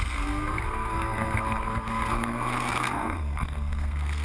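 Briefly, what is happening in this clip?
Yamaha GP1300 WaveRunner's two-stroke three-cylinder engine running at speed over water, heard close up from the front of the hull.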